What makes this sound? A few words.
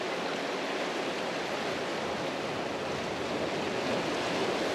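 ocean surf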